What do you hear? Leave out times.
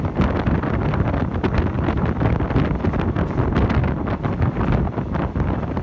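Wind buffeting the microphone at an open window of a moving train, over the steady rumble of the train running on the rails.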